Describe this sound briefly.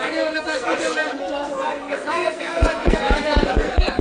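Voices talking in a room, with several people chattering at once.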